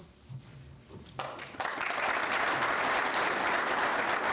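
Audience applauding: the clapping starts about one and a half seconds in, swells quickly and then holds steady.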